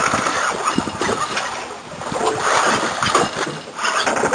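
Wind and water noise on a small boat at sea: an uneven rushing, with water slapping against the hull.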